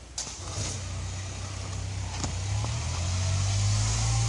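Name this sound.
vehicle engine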